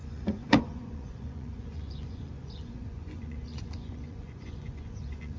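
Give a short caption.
Scattered small metallic clicks and clinks of hands and tools working the idle air control valve loose in a Volvo 940's engine bay.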